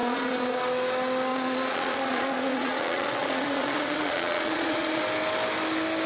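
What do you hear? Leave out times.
Tuned Nissan GT-R's twin-turbo 3.8-litre V6, with an aftermarket exhaust, at full throttle on a chassis dynamometer.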